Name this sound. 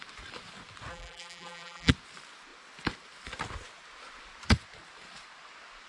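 pickaxe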